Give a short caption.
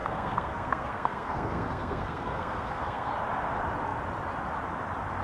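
Steady open-air background noise with a few faint, high chirps and some soft clicks.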